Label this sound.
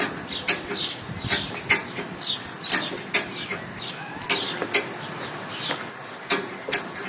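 wrench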